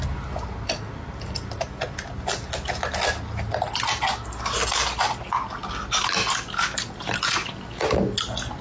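Close-up wet eating sounds of raw oysters being chewed, with many short sharp clicks and smacks that grow denser and louder in the second half.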